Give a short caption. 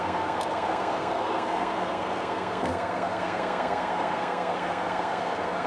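Steady road and tyre noise of a car cruising on an expressway, with a constant low hum and a few faint ticks.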